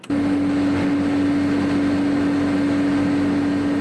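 Sludge-dewatering decanter centrifuges at a wastewater treatment plant running: a loud, steady machine hum with one constant tone, starting abruptly a moment in.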